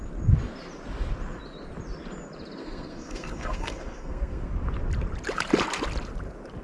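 Water splashing in two short bouts, about three and six seconds in, as a small hooked trout thrashes at the surface close to the angler, with wind rumbling on the microphone.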